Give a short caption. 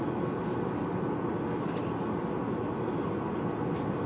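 Steady airliner cabin noise at cruise altitude: an even, unbroken rumble, with a few faint clicks here and there.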